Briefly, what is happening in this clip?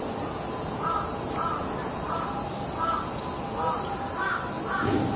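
Summer cicadas buzzing steadily.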